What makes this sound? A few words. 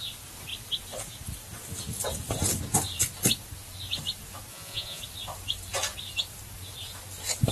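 rooster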